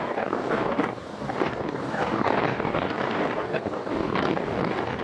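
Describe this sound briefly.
Wind buffeting the microphone of a camera on a moving ATV, over the ATV's running engine and its tyres on a gravel track.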